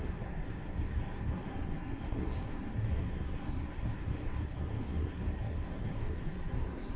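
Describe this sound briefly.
Electric locomotive running along the line, heard from its driver's cab: a steady rumble of wheels on track with the whine of the traction drive.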